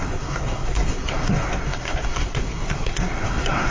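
Computer keyboard typing: a run of quick, irregular keystrokes, fairly faint.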